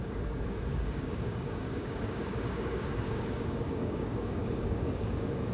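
Automatic tunnel car wash heard from inside the car: a steady rushing noise of the wash equipment, with water pouring over the windshield.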